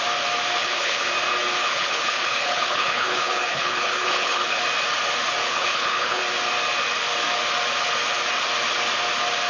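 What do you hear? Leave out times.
Wet/dry shop vacuum running steadily: an even rush of air with a whining motor tone, its pitch shifting slightly now and then.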